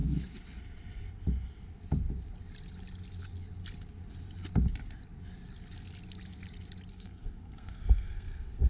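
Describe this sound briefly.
Water sloshing and splashing around a kayak, with scattered light knocks.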